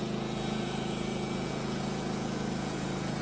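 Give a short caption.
Woodland Mills HM130 Max band sawmill running.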